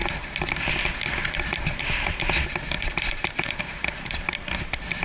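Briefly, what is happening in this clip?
Skis running over snow during a fast descent.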